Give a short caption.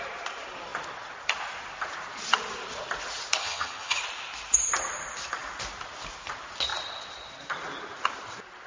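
Table tennis rally.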